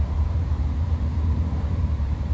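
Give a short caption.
Low, steady rumbling noise with a faint hiss.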